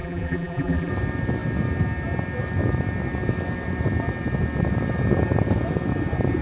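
Steady low drone of a passenger ferry's engines and machinery, with several steady high whining tones above the rumble.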